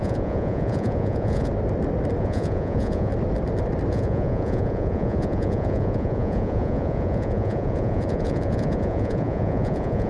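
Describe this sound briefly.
Motorcycle riding at a steady cruising speed: an unchanging rush of wind over the bike-mounted microphone, with the engine running evenly underneath.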